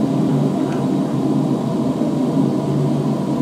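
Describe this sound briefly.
Steady low hum and rush of indoor room noise, unchanging throughout, with no distinct events.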